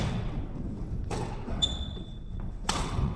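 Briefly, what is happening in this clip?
Badminton doubles rally in a large hall.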